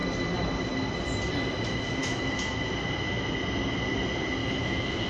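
Kaohsiung MRT three-car electric train running through a tunnel, heard from inside the car: a steady rumble of wheels on rail with a high, steady whine over it.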